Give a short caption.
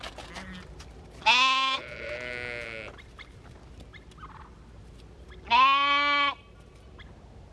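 Sheep bleating repeatedly: about a dozen wavering calls at different pitches from several animals, some much louder than others.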